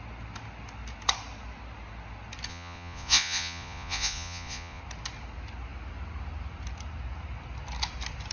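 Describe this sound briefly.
Sharp plastic clicks and taps from a hard-plastic Imaginext toy airplane being handled and turned over in the hand: a few scattered clicks.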